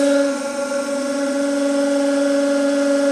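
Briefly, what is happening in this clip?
150-ton hydraulic press running as its ram lowers slowly: a steady pitched hum from the pump.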